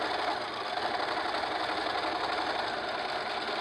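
Domestic electric sewing machine running at a steady speed, stitching a seam through layered fabric; it starts abruptly.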